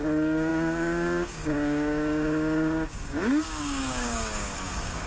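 Yamaha RD350's air-cooled two-stroke parallel-twin engine, running through an RD400 exhaust, pulling hard on the road. Its note climbs steadily, breaks briefly about one and a half seconds in as a gear is changed, and climbs again. About three seconds in it flares up sharply, then falls away slowly as the throttle is closed.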